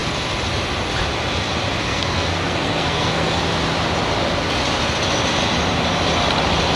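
Steady rumble with a faint low hum, slowly getting louder: a motor vehicle running nearby.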